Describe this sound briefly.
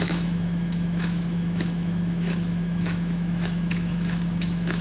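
Close-up eating sounds: small wet clicks and smacks of chewing.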